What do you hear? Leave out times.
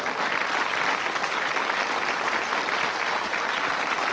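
Studio audience applauding, a steady, unbroken patter of many hands clapping.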